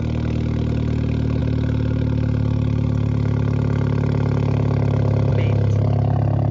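Straight-piped exhaust of a Hyundai Genesis Coupe idling steadily at the tailpipes, a loud low drone that holds its pitch and swells a little past the middle.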